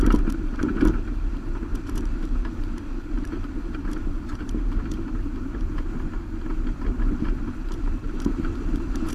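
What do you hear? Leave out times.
Road noise from a Subaru Baja driving on a gravel road, picked up by a camera on the roof rack: a steady rumble of tyres on gravel and wind on the microphone, with scattered clicks of loose stones.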